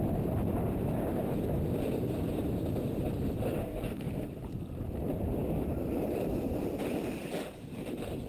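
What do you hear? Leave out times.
Strong wind buffeting the microphone of an action camera on a fast snowboard run, mixed with the board sliding and scraping over groomed snow. The rumbling rush swells and eases with the turns.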